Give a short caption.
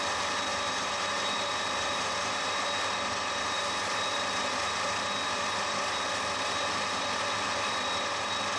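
Metal lathe running steadily with a gear whine while the spinning work is polished with emery cloth.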